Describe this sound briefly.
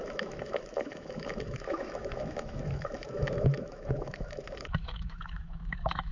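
Water splashing and gurgling close to the microphone.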